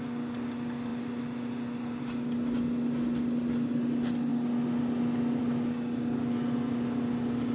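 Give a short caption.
Steady electrical hum of running shop machinery, one low pitch with a buzzing overtone, holding unchanged throughout, with a few faint clicks from tools being handled.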